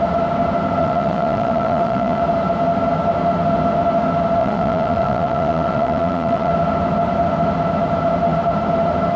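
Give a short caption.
Electric-vehicle quick charger running during a charge: a steady high-pitched electrical whine over a low hum, unchanging throughout.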